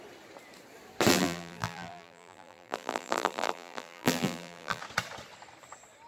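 Aerial fireworks going off: two loud booming bursts, about a second in and again about four seconds in, with volleys of sharp crackling reports between and after them.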